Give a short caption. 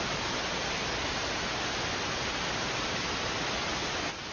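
Loud, steady hiss like static, with no howl or other pitched sound standing out.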